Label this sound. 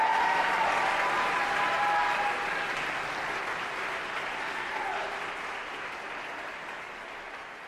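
audience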